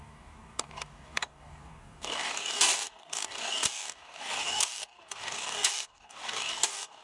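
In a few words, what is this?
impact wrench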